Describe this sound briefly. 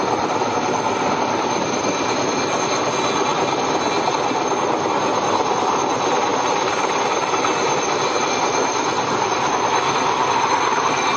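Sikorsky S-64 Skycrane helicopter hovering with a load: a steady, loud rush of rotor and turbine noise with a thin high whine, holding level throughout.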